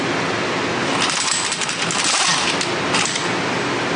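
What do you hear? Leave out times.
Air impact wrench hammering on the screw of a bearing puller, pulling a carrier bearing off a GM 10-bolt differential carrier.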